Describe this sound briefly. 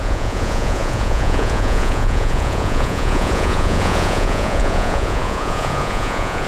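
Rough surf and churning seawater, a steady wash of noise, with wind buffeting the microphone.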